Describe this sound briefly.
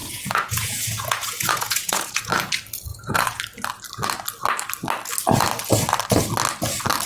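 Dry raw rice grains being chewed, a fast, dense run of hard crunches.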